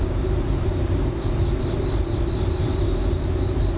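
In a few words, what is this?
insect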